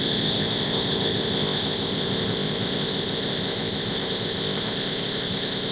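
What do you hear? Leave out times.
Steady outdoor background drone.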